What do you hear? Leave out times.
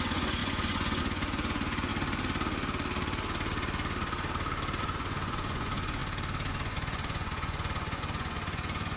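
Engine of a Woodland Mills HM122 portable bandsaw mill running steadily while the mill saws a spruce log.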